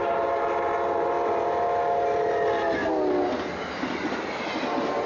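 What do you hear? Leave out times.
Amtrak GE P42DC locomotive's air horn sounding in several long blasts as the train approaches, growing louder.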